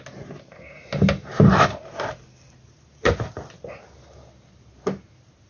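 Handling knocks and plastic clicks as a charging cable's plug is fitted into the port on top of an XTOOL IK618 diagnostic tablet. There are about four of them, the loudest about one and a half seconds in.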